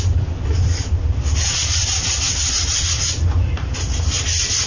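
Wood sandpaper rubbed by hand along the edges of a wooden panel: quick back-and-forth scratchy strokes, pausing briefly twice.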